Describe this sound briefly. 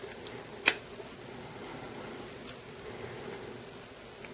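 Smith & Wesson Special Ops assisted-opening linerlock folding knife being handled: a few faint clicks.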